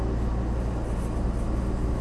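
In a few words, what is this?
construction machinery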